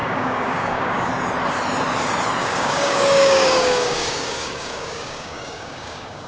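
Electric motor and propeller of a FlightLine RC Ta 152H foam warbird, running on a 4S battery, making a fly-by. The whine grows louder, drops in pitch as the plane passes about three seconds in, then fades as it flies away.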